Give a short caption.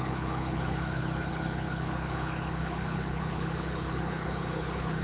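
Pressure washer running steadily, its engine going at a constant pitch under the even hiss of the wand's water jet on concrete.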